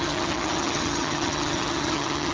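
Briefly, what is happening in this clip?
Mack Granite diesel garbage truck engine running at a steady raised speed, with a thin high whine alongside, while the truck-mounted crane works.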